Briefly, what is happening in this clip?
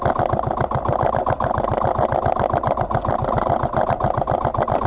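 Outrigger boat's engine running steadily under way, a rapid, even firing beat.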